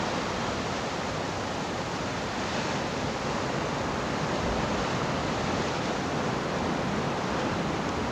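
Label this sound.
ocean waves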